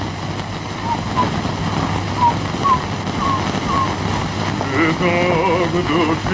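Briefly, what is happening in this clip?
A person whistling a slow tune, one pure note at a time, some notes held with a waver and some sliding, ending in a run of short, falling notes.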